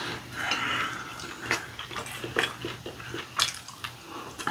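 People biting and chewing glazed fried chicken, with scattered small wet mouth clicks.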